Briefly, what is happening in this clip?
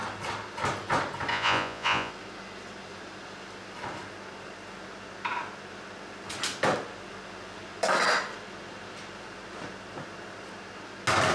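Kitchen pots, dishes and metal utensils clinking and knocking now and then, in irregular sharp strikes.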